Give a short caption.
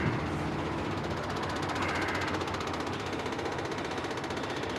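Semi-truck tractor's diesel engine running while it reverses.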